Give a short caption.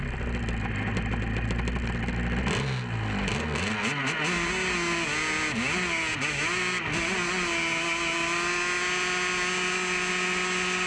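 Sport quad (ATV) engines under hard throttle in sand: the pitch climbs and wavers, holds high and steady.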